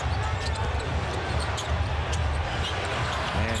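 Arena sound of live basketball play: a basketball dribbled on the hardwood court, with short sharp hits scattered through a steady murmur of crowd and hall noise.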